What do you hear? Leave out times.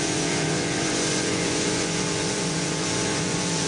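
Boat engine running at a slow cruise.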